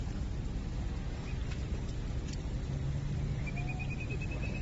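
Steady low rumble of outdoor background noise at the seashore, with a faint, fast, even clicking trill over the last two seconds.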